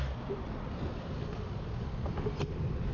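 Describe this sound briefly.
Road traffic heard while riding a bicycle: cars and other motor vehicles going by, with wind rumbling on the microphone.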